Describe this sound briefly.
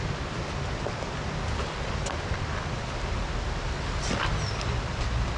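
Steady low rumble of wind on the microphone over the rush of a fast-flowing rocky river.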